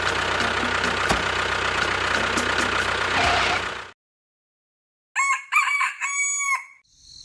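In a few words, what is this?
rooster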